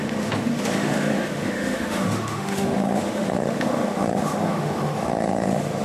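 Kitten purring while being stroked: a low rumble that shifts every second or so.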